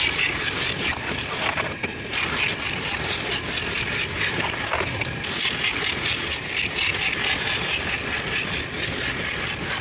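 Power tool on a long wooden arm working the curved edge of a thick wooden panel: a loud, steady machine noise with a hiss and an even pulsing of about four to five beats a second.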